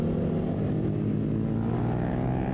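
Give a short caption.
Motorcycle engine running under way.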